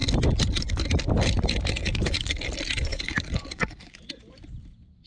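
Weimaraner running with a camera on its collar: the collar and camera jostle and the dog's fur and ear rub over the microphone, making a dense, loud clatter of knocks and scratches over a low rumble, which dies down about four seconds in.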